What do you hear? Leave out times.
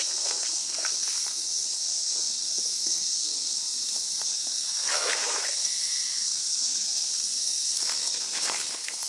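Water sloshing and splashing in short irregular splashes as a small boat, swamped because its drain plug was left out, is handled and tipped in shallow water, over a steady high chorus of insects.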